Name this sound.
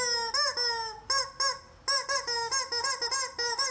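rubber chicken toy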